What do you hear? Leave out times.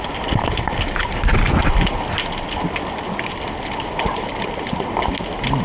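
Underwater sound heard through a GoPro's waterproof housing: a steady muffled water hiss with scattered faint clicks.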